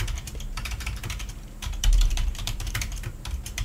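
Typing on a computer keyboard: a quick, uneven run of light keystroke clicks as a command is entered.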